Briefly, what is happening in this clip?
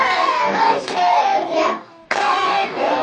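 A group of children singing together in short phrases while clapping their hands in time.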